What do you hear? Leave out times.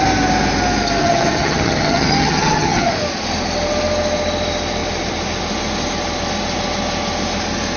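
Tractor-loader engine running under load.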